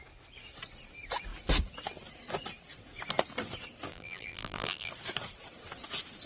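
Handling noise from a baby carrier's straps being worked: scattered rustles and clicks, with one sharper knock a little under two seconds in. Faint bird chirps in the background.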